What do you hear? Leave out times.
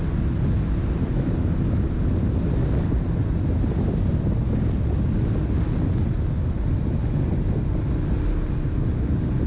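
KTM 1290 Super Duke R's V-twin engine running through an Austin Racing exhaust while riding, with wind rushing over the microphone.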